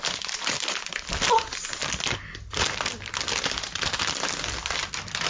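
Clear plastic packaging crinkling and rustling as it is handled and a folded saree is pulled out of its plastic bag, with a short pause about halfway through.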